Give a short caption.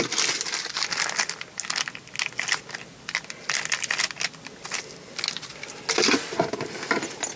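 Smart key fob and its keyring rattling and clicking in the hand.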